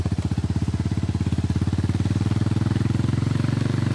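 Motorcycle engine running steadily under way, close up, with an even rapid firing pulse.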